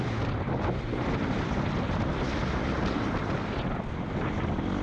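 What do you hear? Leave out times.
Husqvarna FC 250's single-cylinder four-stroke motocross engine, heard from on the bike, running hard and rising and falling in pitch again and again as the throttle is worked through the gears.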